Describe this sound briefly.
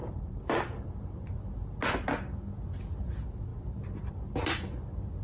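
Plastic makruk (Thai chess) pieces being set down and slid on a plastic board as moves are made.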